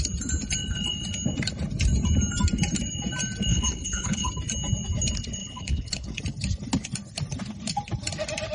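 Shears clipping through goat hair in a run of irregular snipping clicks, over a low outdoor rumble, with goats bleating.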